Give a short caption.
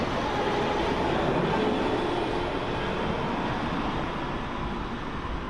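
A train passing on the line.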